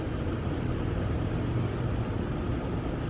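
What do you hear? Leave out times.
Steady low rumble of a car driving slowly, engine and tyre noise heard from inside the cabin.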